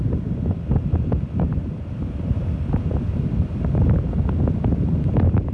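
Heavy wind buffeting the microphone of a moving open vehicle: a loud, low, rough rumble with frequent crackling gusts.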